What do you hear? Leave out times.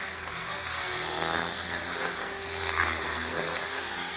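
Align T-Rex 500 radio-controlled helicopter in flight: a steady, slightly wavering high whine over rotor noise that swells and fades again and again as it manoeuvres.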